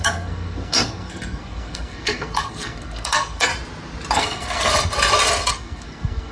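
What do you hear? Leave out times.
Drill press running a crimped steel wire cup brush against a rusty steel pan to strip the rust. Under a low motor hum, the wire ticks and clinks irregularly on the pan's metal.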